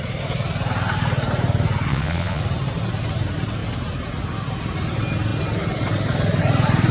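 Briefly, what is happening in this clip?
Background motor traffic.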